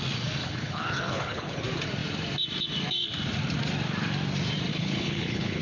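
Motorcycle engine running steadily while riding along a town road, with wind noise on the microphone and street traffic around. Two short high-pitched beeps sound about two and a half seconds in.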